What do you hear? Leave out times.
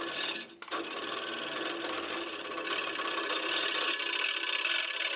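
Scroll saw running and cutting through a piece of wood.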